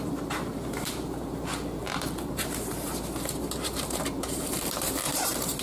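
Plastic wrapping on a tube of raw ground beef being handled and worked open: scattered clicks and crinkles that grow busier over the last couple of seconds.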